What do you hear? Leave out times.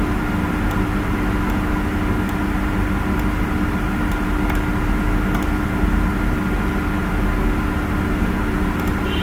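A steady mechanical hum with a few held tones in it, unchanging throughout.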